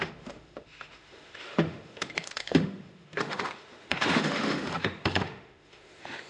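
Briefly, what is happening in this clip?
Irregular clattering, knocks and scraping of tools and metal parts being handled, in short bursts with pauses between.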